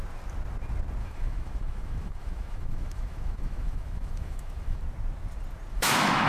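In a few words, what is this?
shotgun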